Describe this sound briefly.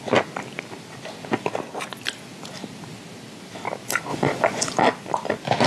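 Close-miked mouth sounds of eating a soft cream dessert: irregular wet chewing clicks and lip smacks.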